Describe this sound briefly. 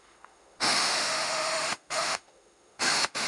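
Compressed-air paint spray gun hissing in repeated on-off bursts as the trigger is pulled and released.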